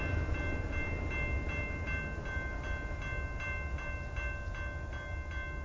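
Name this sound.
crossing bell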